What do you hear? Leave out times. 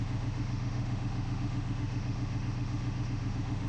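1958 Dodge Coronet Lancer's V8 engine idling steadily.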